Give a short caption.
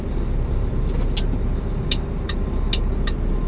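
Truck cab sound: the engine runs as a steady low rumble.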